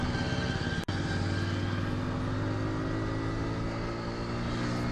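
Hero Splendor motorcycle's single-cylinder four-stroke engine running steadily at cruising speed through its stock silencer, a smooth sound.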